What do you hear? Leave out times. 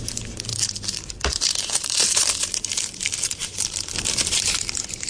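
Foil wrapper of a Yu-Gi-Oh! Duel Power booster pack crinkling and tearing as it is handled and ripped open.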